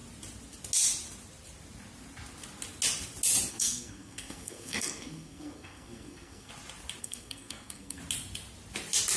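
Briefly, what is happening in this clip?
Kittens jumping and pouncing at a feather wand toy: irregular sharp clicks and taps of paws and claws landing on the tiled floor and rug, coming in scattered clusters.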